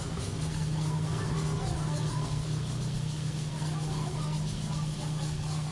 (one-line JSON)
{"title": "Taifeng Rd., Taimali Township - Small village", "date": "2014-09-05 10:47:00", "description": "Small village, Cicadas and traffic sound, The weather is very hot\nZoom H2n MS +XY", "latitude": "22.61", "longitude": "121.00", "altitude": "30", "timezone": "Asia/Taipei"}